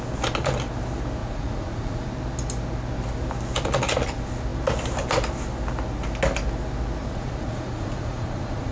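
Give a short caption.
Computer keyboard keys being pressed to enter a login password: a handful of separate keystrokes.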